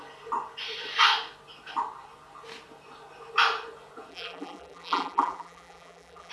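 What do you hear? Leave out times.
Recorded audio from a CCTV microphone played back by a DVR through a TV's speaker.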